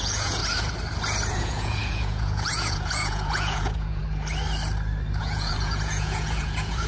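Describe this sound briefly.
Electric radio-controlled car running, its motor whine rising and falling with the throttle.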